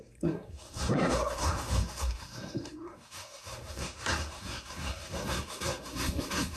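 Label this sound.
grater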